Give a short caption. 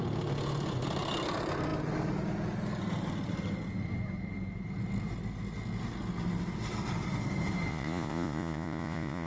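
An AMX-56 Leclerc main battle tank's V8 Hyperbar diesel engine running hard as the tank drives at speed across a sand arena, its hum rising and falling.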